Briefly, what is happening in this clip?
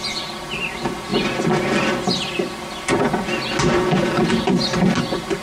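Small toy basketball bouncing and rolling on a wooden deck, mixed with a toddler's footsteps on the boards.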